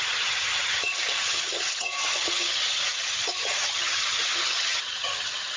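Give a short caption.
Potato, eggplant and greens sizzling as they are lightly fried in an aluminium karahi, with a metal spatula stirring and clanking against the pan a few times.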